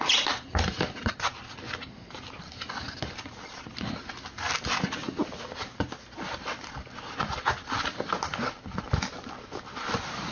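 Hands opening a paperboard product box: the end flap is pulled open and the foam-packed contents slid out, giving scattered rustles, scrapes and light taps, with a sharper rustle about half a second in.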